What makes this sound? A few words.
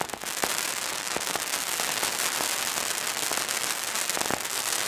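firework cake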